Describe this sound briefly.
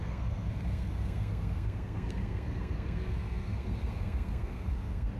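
Jeep Wrangler Rubicon's 3.6-litre V6 idling in Park, a steady low rumble heard from inside the cabin.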